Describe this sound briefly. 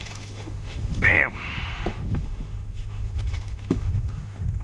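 A flounder being gaffed and hauled aboard a plastic sit-on-top kayak: splashes and repeated knocks of the gaff and the thrashing fish against the hull, over a steady low hum.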